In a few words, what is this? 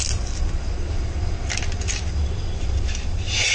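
banana chips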